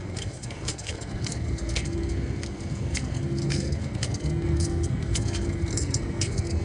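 Light, irregular metallic jingling and clicking while walking, over the low rumble of car engines; a steady hum sets in about a second in.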